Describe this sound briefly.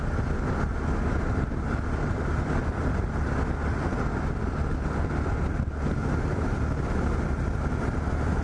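Yamaha XT 660Z Ténéré's single-cylinder engine running steadily while riding along at speed, under a continuous rush of wind noise.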